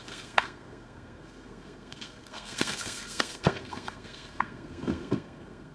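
Plastic sleeve of a sticker-paper pack crinkling and a paper sheet rustling as it is pulled out and handled, with a few sharp taps. The rustling is densest in the middle, about one and a half to three seconds in.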